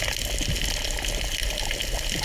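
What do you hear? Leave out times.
Water rushing and swishing around an underwater camera as it is carried through the sea by a snorkeler.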